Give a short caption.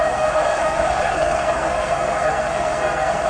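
CNC-converted lathe running steadily while turning a plastic bar, with a constant whine from its drive motors and spindle as the tool takes the cut.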